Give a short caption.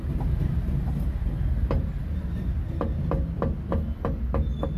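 Cleaver chopping roast meat on a chopping block.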